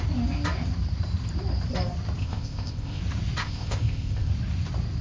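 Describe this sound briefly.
Puppy gnawing on a shorts drawstring.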